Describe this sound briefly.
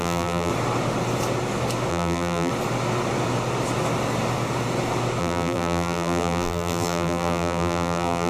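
Steady low machine hum over an even rushing noise.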